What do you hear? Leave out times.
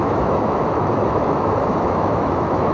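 Steady rushing of a fast-flowing river over shallow rapids.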